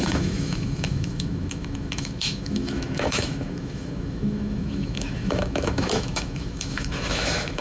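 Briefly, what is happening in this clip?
Desk handling sounds: a few sharp clicks and taps as pens are picked up and set down, with soft paper rustles as the sketchbook is moved.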